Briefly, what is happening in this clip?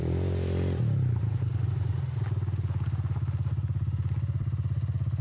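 Small quad bike's engine.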